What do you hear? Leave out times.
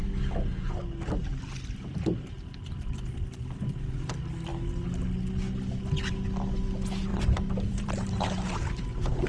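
Sounds aboard a small fishing boat on calm open water: water lapping at the hull and short knocks of handling over a steady low hum.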